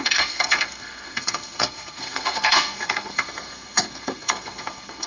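A plastic power connector and its cables being handled and pushed against a steel PC case: scattered small clicks and rustles, with one sharp click just before two and a half seconds in.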